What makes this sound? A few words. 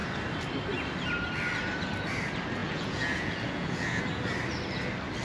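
crow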